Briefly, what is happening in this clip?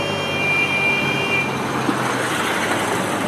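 Street traffic.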